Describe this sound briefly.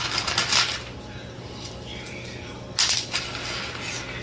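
Handling noises at a table.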